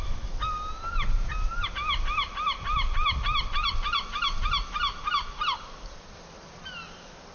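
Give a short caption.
Gull calls.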